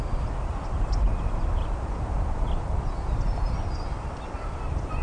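Wind buffeting the microphone as an uneven low rumble, with faint, scattered short bird calls in the background.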